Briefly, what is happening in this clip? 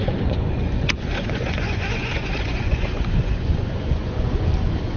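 Steady wind rumble on the camera microphone over open water.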